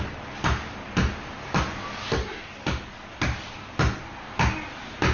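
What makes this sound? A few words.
knocking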